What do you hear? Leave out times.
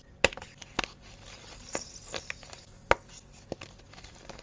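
Fresh blocks of Sports Chalk gym chalk being crushed and crumbled by hand. The sound is a dense crunching and crackling, broken by frequent sharp snaps, several of them standing out loudly.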